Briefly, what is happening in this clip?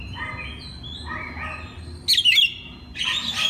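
Oriental magpie-robin (kacer) singing.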